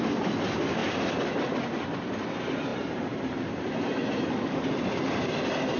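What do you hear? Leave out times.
Freight train of double-stack container well cars rolling past at close range, its wheels clattering steadily over the rail joints.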